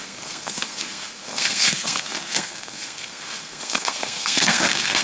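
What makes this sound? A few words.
paper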